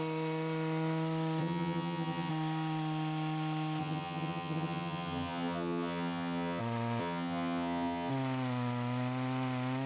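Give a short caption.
Gasoline two-stroke chainsaw ripping a log lengthwise in a chainsaw mill, running at high revs under steady load.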